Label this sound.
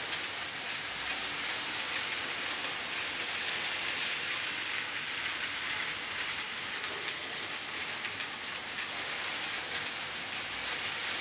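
model train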